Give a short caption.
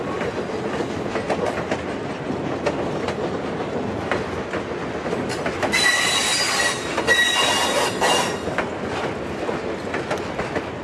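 Chesapeake & Ohio 2-6-6-2 Mallet steam locomotive No. 1309 passing close.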